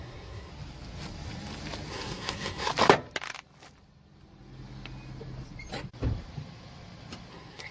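Car tyre rolling slowly over a net bag of hollow plastic balls while the engine hums low: one loud sharp crack as a ball gives way under the tyre about three seconds in, and a second, smaller crack a few seconds later.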